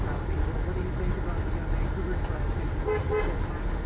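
Two short car-horn toots in quick succession about three seconds in, over the steady low rumble of a vehicle driving.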